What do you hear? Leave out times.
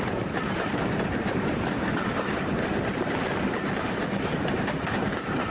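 LMS Stanier Mogul 2-6-0 steam locomotive 42968 working hard up the line, its exhaust thrashing, mixed with the train's wheels clattering over the rail joints. Heard from an open carriage window behind the engine, with a steady loud rush of noise.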